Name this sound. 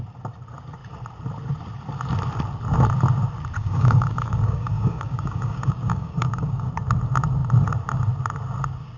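surf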